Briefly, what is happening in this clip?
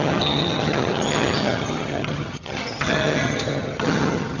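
Basketball bouncing on a gym floor during play, amid players' indistinct shouts and calls, echoing in a large gymnasium.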